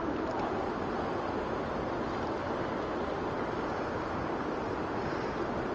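Water pouring over a low river weir and churning into whitewater below it: a loud, constant rushing.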